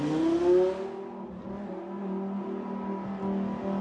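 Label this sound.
race car engine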